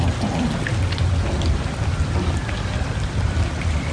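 A group of cats eating cooked rice: scattered small wet clicks and smacks of chewing over a steady low rumble.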